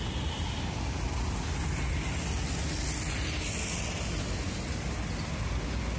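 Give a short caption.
Diesel engine of a coach bus running as the bus moves slowly forward, with roadside traffic.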